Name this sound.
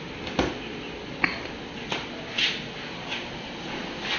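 handling noise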